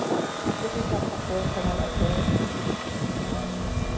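Scale RC model of a Boeing CH-47 Chinook hovering, its tandem-rotor drive giving a steady high whine over a rotor rumble, with a voice talking over it.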